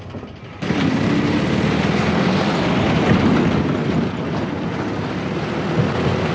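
Military jeep driving along a road: engine running with tyre and road noise, jumping louder about half a second in and then holding steady.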